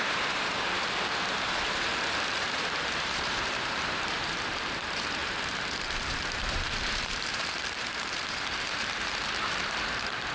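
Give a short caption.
Steady rain falling on city streets, an even hiss.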